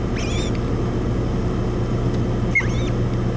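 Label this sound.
osprey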